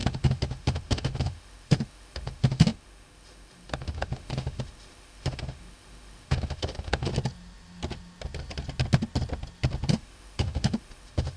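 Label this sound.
keyboard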